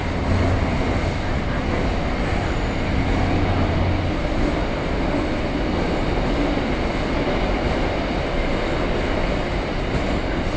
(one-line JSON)
{"title": "Yangpu District, Shanghai - Line 10 (Shanghai Metro)", "date": "2013-11-25 12:15:00", "description": "from Wujiaochang station to East Yingao Road station, Binaural recording, Zoom H6+ Soundman OKM II", "latitude": "31.31", "longitude": "121.51", "altitude": "4", "timezone": "Asia/Shanghai"}